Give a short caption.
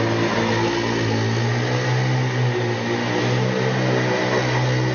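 A few footsteps crunching through snow and wet grass.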